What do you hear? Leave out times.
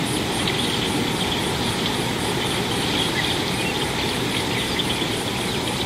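A steady chorus of insects, a high-pitched pulsing that repeats evenly and rapidly, over a faint outdoor hiss.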